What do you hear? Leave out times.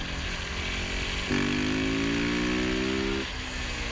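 KTM 690 SMC R supermoto's single-cylinder engine pulling away and accelerating hard, its revs rising in several runs that break off at gear changes.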